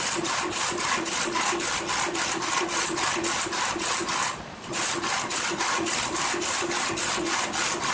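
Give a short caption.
Desktop A4 UV flatbed printer printing on stainless steel: the print-head carriage with its UV curing lamp runs back and forth, a steady mechanical whir with a fast even chatter.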